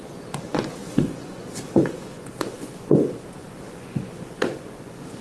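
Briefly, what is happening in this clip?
Pointe shoes' hard toe boxes knocking on a wooden floor as a dancer steps and rises onto pointe: about ten light, irregular knocks.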